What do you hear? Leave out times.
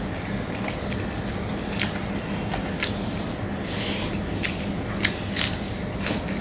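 Bare fingers mixing and squeezing rice with chopped egg-and-onion fry on a steel plate, along with chewing: scattered soft wet clicks and smacks. A steady low hum runs underneath.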